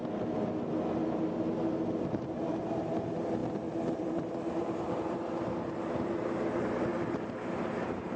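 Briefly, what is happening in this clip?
A motor vehicle's engine running steadily.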